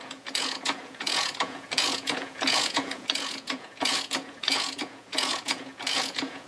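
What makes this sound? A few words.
ratchet wrench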